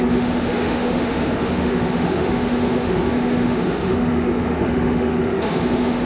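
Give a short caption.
Paint spray booth running with a steady hum, under the hiss of a compressed-air spray gun.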